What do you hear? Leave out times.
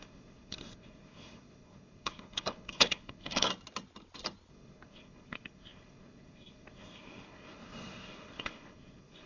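Irregular clicks and small metallic rattles of hand tools on hardware: a screwdriver and wrench tightening a bolt and nylon lock nut on a kayak rudder bracket.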